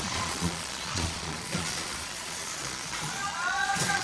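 Electric 2WD radio-control buggies racing, their motors whining and rising and falling in pitch as they speed up and slow down, with scattered knocks from the cars on the track.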